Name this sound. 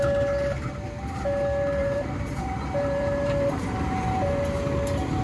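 level crossing alarm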